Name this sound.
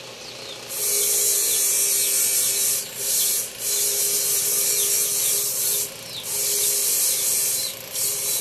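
grinder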